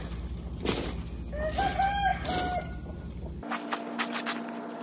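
A rooster crows once, a short crow about one and a half to nearly three seconds in, among the scratchy strokes of a rake dragging over the dirt floor of a chicken run.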